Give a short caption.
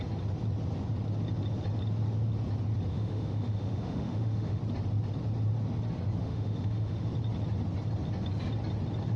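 Steady low drone of a bulk carrier under way at sea: the ship's engine and hull rumble, mixed with a rushing of wind and breaking sea along the hull.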